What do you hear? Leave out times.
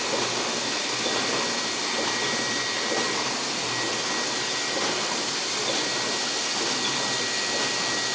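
Komori Sprint single-colour sheet-fed offset press running, a steady hissing mechanical noise with a thin high whine that drops out now and then.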